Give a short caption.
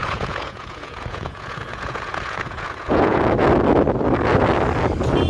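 Wind rushing over the microphone of a camera riding on a moving motorcycle, mixed with road and traffic noise.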